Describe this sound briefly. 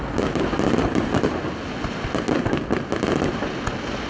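Aerial fireworks bursting in a rapid, continuous barrage.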